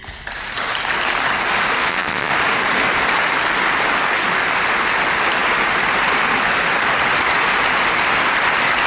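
Audience applause starting about half a second in, quickly building to dense, steady clapping from a large crowd in a concert hall.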